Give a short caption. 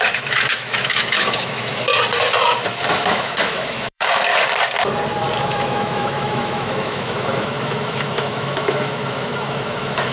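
Ice cubes clattering and clinking into a plastic blender jug, amid knocks and clinks of cafe utensils.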